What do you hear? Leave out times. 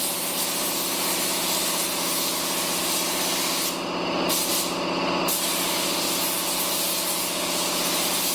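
Compressed-air paint spray gun spraying paint: a steady hiss that breaks off briefly several times as the trigger is let go, over a steady hum.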